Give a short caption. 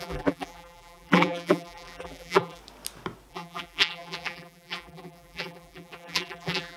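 Plywood jig parts and tools knocked, slid and rubbed on a wooden workbench, with scattered knocks and clatter.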